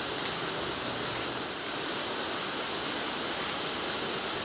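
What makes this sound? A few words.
ambient noise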